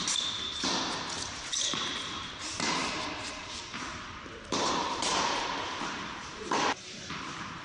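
Tennis rally on an indoor court: rackets striking the ball and the ball bouncing, a string of sharp hits roughly a second apart that echo in the large hall. The loudest hit comes near the end of the rally.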